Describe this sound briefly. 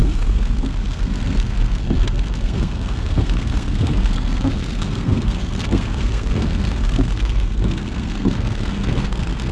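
Rain pattering on a car with the low rumble of driving underneath, dotted with sharp drop taps.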